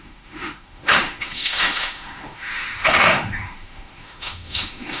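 Golgappa (pani puri) being eaten fast: a run of about six short crunching and slurping noises as the crisp shells are broken and eaten with their spiced water.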